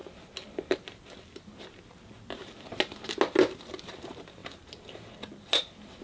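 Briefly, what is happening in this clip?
A motorcycle helmet's fabric inner padding and a Bluetooth intercom speaker cable being handled and pushed into place: rustling and crinkling with scattered sharp clicks and taps.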